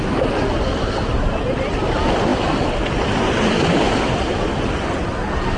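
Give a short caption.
Small Baltic Sea waves washing in over the shallows, with faint voices of a crowded beach in the distance and a low wind rumble on the microphone.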